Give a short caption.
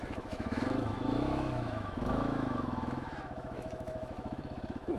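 Yamaha XT250's single-cylinder four-stroke engine running at low revs, its pitch rising and falling as the throttle is worked over rocky ground. Loose stones crunch and clatter under the tyres.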